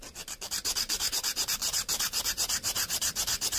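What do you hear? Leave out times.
Nail file filing a cured polygel nail extension in fast back-and-forth strokes, taking off the excess length and shaping the sides. A brief burst of strokes comes first.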